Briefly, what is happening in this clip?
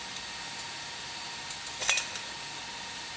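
A few light metal clinks and knocks as stainless pipe fittings are handled and set in place.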